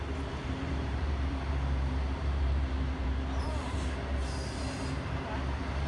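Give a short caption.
Intermodal freight train of container cars rolling past: a steady low rumble of wheels on rail, broken by several bursts of high hiss from the wheels.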